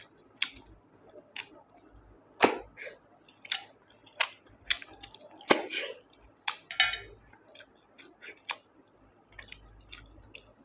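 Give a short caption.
Close-up eating sounds of someone eating snail curry with rice by hand: chewing and mouth smacks, with many small sharp clicks.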